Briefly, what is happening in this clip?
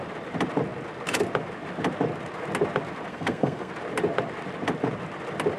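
Thunderstorm rain falling steadily, with a dense run of sharp, irregular taps from drops striking a nearby surface; no thunder is heard.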